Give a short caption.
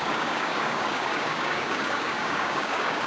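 A small forest stream running over rocks, water splashing down a low step in a steady rushing.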